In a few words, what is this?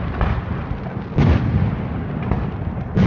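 fireworks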